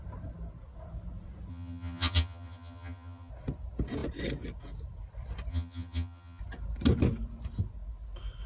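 Handling clicks and knocks as an electrolysis rust-removal bath is set up: a rusty perforated metal anode on a wire is placed in the water beside the saw blade and the wires are handled. There are scattered sharp clicks, with a loud double knock about seven seconds in, and a short faint beep near the end.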